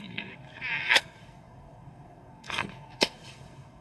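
Kisses on a child's cheek: a few short, sharp lip smacks, the loudest about a second in and a little after three seconds, with a soft breath between them.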